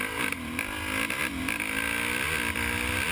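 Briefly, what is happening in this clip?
Honda CRF450R's single-cylinder four-stroke engine under way, revs rising and falling as it shifts through the gears.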